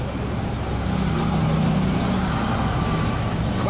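Low rumble of passing road traffic, swelling about a second in.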